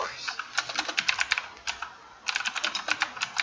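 Computer keyboard typing: two runs of quick keystrokes, the second starting about two seconds in after a short pause.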